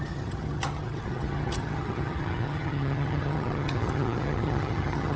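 Small screwdriver clicking sharply a few times on the screws of a white MacBook's battery-bay bracket as they are undone, over a low rumble that builds from about halfway in.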